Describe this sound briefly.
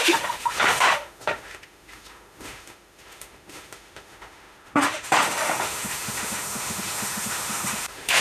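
Water from a tap running into a bucket, a steady rush.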